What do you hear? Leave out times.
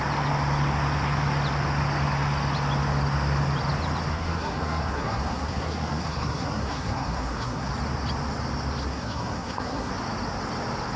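Steady insect chirring.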